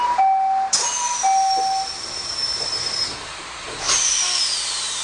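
Train door-closing chime on a Kobe Electric Railway local: a two-tone ding-dong sounding twice, then a high electric whine falling in pitch, heard twice, as the train starts to move.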